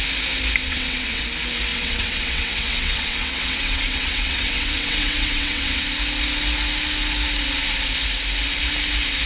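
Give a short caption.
Snowmobile engine running at trail speed.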